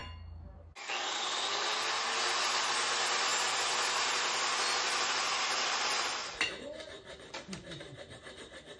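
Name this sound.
angle grinder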